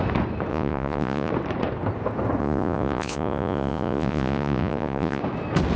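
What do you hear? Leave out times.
Aerial firework shells bursting: loud sharp bangs at irregular intervals over a continuous noise of further bursts and crackle.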